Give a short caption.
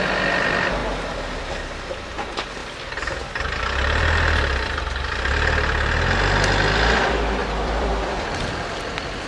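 Diesel engine of a JCB backhoe loader running steadily.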